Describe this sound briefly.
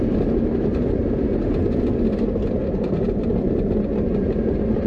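Roller coaster train running on its track: a steady rumble and rush of wind with no break.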